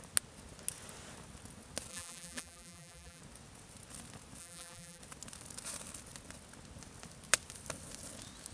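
Small wood campfire crackling over a light hiss, with several scattered sharp pops, the loudest about three-quarters of the way through.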